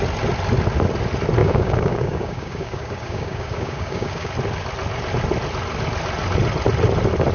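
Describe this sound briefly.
1961 Massey Ferguson 35's 2.5-litre three-cylinder diesel engine running steadily under load while the tractor pulls a plough.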